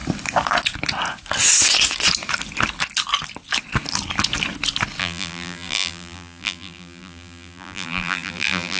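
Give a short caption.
Close-miked chewing and crunching of stretchy rainbow cheese topped with hard candy sprinkles: a dense run of crisp crackles.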